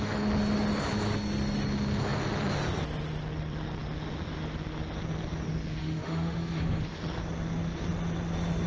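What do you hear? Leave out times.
Electric motor and propeller of a Parkzone S.E.5a RC biplane heard from a camera on board.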